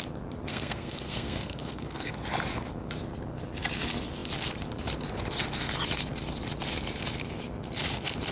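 Plastic packaging of a screen protector crinkling and rustling as it is handled, with irregular scratchy crackles and small tearing noises.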